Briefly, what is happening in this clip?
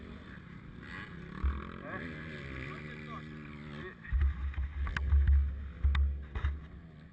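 Gusts of wind rumbling on the camera microphone.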